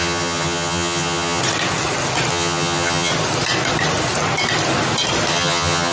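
Onions and tomatoes frying in a pan with a steady, low sizzle as ground paste is added. From about one and a half seconds in, a series of short, sharp clicks and taps of utensils against the pan.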